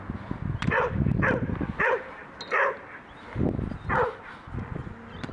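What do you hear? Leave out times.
A dog barking on the leash in short, sharp barks, about eight of them in two groups.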